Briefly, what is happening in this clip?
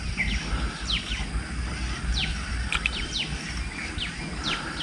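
Birds calling: many short, high chirps, each a quick downward sweep, scattered irregularly over a low steady rumble.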